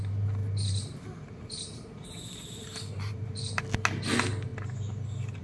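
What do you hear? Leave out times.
Outdoor garden sound.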